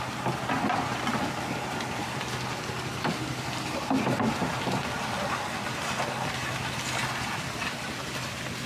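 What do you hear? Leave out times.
A pot of fermented-rice broth cooking over a fire: a steady hiss with scattered sharp clicks and knocks.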